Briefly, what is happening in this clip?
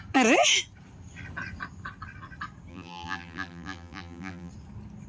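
White domestic ducks quacking in a rapid run of short calls.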